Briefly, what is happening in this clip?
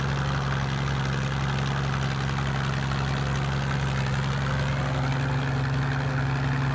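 Fordson Super Major tractor's six-cylinder diesel engine running steadily under load while pulling a three-furrow plough through the soil.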